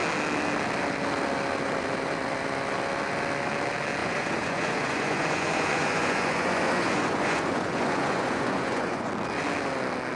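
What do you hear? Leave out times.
Onboard sound of a Formula Ford racing car's engine at full throttle with wind rushing past, its pitch climbing.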